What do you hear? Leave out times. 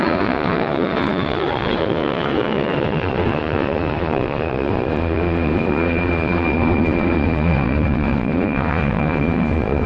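The twin General Electric TF34 turbofan engines of an A-10 Thunderbolt II in flight, a high whine over a broad rumble.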